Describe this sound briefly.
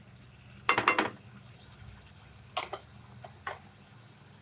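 A spoon knocking and clinking against a kadai while stirring tomato purée.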